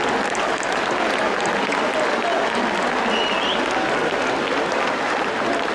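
Large audience applauding amid crowd noise, the handclaps gradually thinning out.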